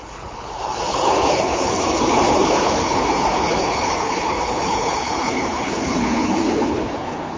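Electric train passing on the railway line beside the path: a rushing rumble that builds about a second in, holds, and eases near the end, with a faint higher whine over it.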